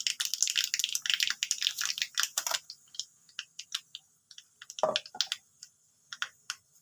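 Hot oil tempering in a small steel ladle, with mustard seeds, curry leaves and chilli spluttering: dense crackling for about three seconds, then thinning to scattered pops, with one louder, duller pop about four and a half seconds in.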